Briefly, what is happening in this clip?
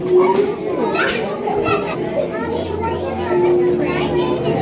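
Children's voices chattering and calling over one another in a busy room, with adult talk mixed in.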